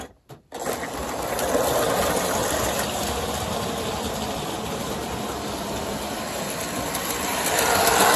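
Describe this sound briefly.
Lionel toy train running around its track.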